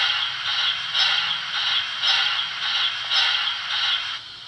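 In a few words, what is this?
model train sound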